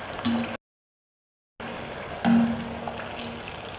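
Thattu vadai (small flat rice-flour crackers) frying in hot oil in a kadai, a steady sizzle, broken by about a second of dead silence near the start. About two and a half seconds in there is one sharp knock with a brief ring as the wire skimmer lifting them out strikes the pan.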